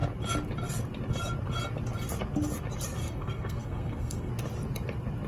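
Milk with rasmalai balls boiling in a pot, bubbling with many small irregular pops and ticks over a low steady rumble.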